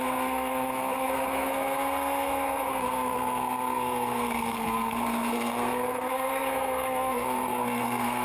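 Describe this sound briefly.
Onboard sound of a Kawasaki ZX-6RR's inline-four engine running hard on track, its pitch easing slowly down as the bike leans into a long corner.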